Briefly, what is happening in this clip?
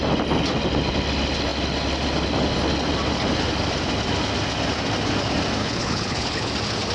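Combine harvester running steadily while cutting barley, heard close to the header: a low engine hum under dense, even mechanical noise from the turning reel and cutter bar.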